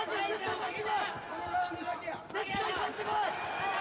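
Several voices shouting in a large hall, overlapping and breaking off, with a sharp thud about two and a half seconds in.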